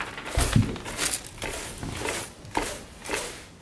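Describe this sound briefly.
Hand broom sweeping grit off a mortared stone floor in quick repeated strokes.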